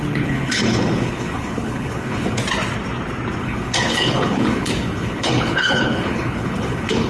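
Reverse hyperextension machine being worked: its plate-loaded pendulum swings and clanks, five metallic knocks with a short ring, roughly every one and a half seconds.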